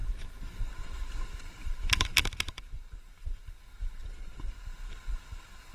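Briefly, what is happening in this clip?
Wind rumbling on the microphone over the wash of sea on a rocky shore.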